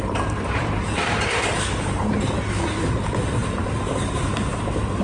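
Seafood broth in a wooden tub boiling hard from red-hot stones, bubbling and churning as it is stirred with a wooden paddle, with a louder rush of bubbling a little over a second in.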